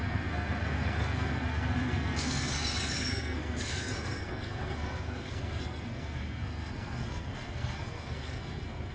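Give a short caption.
Diesel locomotive hauling a container freight train past.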